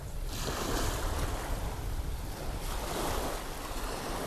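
Small waves washing up onto a pebble beach in slow swells of hiss, with wind rumbling on the microphone.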